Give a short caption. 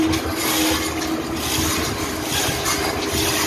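Steady, loud drone of running machinery in a ship's engine room, with scattered short metallic knocks throughout.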